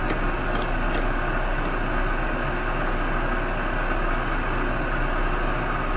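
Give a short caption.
Metal lathe running steadily at slow speed, about 52 RPM, with a two-wheel pressure-type knurling tool being clamped tighter against the turning part.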